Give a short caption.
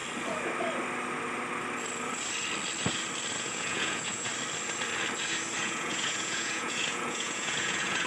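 Belt-driven wood lathe running with a steady hum while a long hand-held chisel cuts a spinning wooden cot leg.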